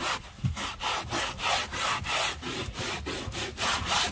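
Microfiber cloth rubbed quickly back and forth over a car's dashboard, a rhythmic swishing of about three strokes a second.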